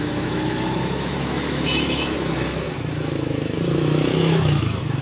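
Small motorcycle engine running steadily at low speed, with another motorcycle passing close by about four seconds in, the loudest moment.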